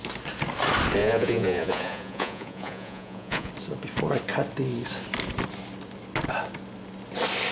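A man's voice in short, indistinct phrases, broken by a few sharp knocks or taps, over a steady low hum.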